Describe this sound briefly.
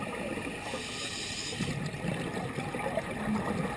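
Underwater scuba breathing through a regulator.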